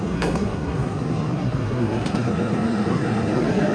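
MTR M-Train standing at a platform with its doors open, giving a steady low hum from its onboard equipment, with a couple of short sharp clicks.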